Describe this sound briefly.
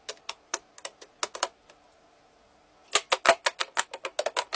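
LEGO Technic plastic parts clicking and snapping together by hand.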